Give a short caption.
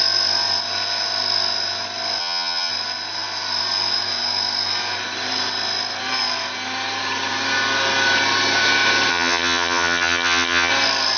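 Wolf Precision Valve Refacer running, its grinding wheel recutting the face of a stepped exhaust valve at 30 degrees as the valve turns slowly against it: a steady motor hum under a grinding hiss.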